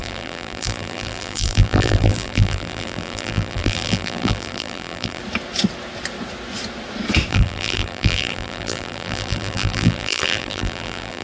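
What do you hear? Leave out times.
Blue painter's tape being pulled off the roll in short strips and pressed and rubbed down by hand over a gun mold: a string of irregular short rasps with quiet gaps between them.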